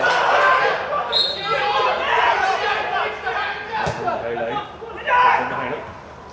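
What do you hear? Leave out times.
Football players' shouts and calls echoing around a near-empty ground.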